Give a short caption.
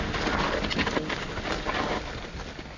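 Wind rumbling on the microphone over the rattle and crunch of a bike riding across rough, stony ground, with many small knocks and clicks.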